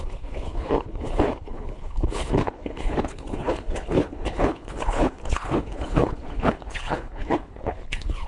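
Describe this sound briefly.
Shaved ice being bitten and chewed close to a clip-on microphone, a dense run of loud, crunchy crackles, with a metal spoon scooping and scraping in a glass bowl between mouthfuls.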